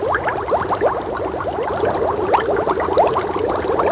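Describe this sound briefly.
Aquarium air bubbling steadily: a dense, fast stream of small bubbles ticking and popping.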